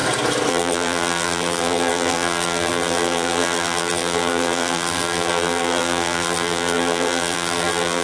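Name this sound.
milling machine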